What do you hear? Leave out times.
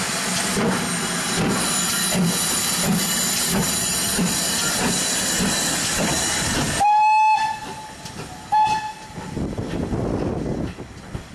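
Steam locomotive at close range, GWR Hall class 4-6-0 No.4953, with steam hissing loudly over a pulsing beat.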